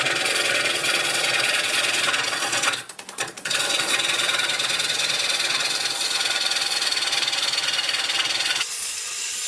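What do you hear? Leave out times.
A bowl gouge cutting a wet green cherry bowl blank spinning on a wood lathe.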